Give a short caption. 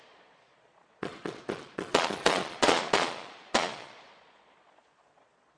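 Fireworks going off in the sky.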